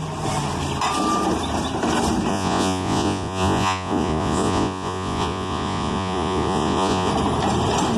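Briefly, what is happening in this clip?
Crane Carrier (CCC) automated side-loader garbage truck working at the curb: its engine and hydraulics run steadily while the side arm grabs, lifts and dumps carts, with repeated clanks and knocks throughout.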